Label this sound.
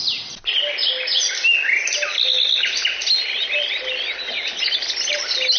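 cow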